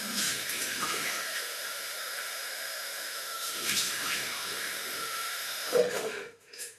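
Tap water running into a bathroom sink and splashing as alum residue is rinsed off a freshly shaved head. The tap is turned off near the end, and the running water stops suddenly.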